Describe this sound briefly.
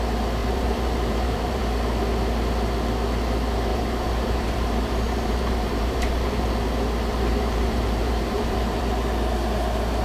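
Steady mechanical hum with a deep rumble underneath, unchanging throughout.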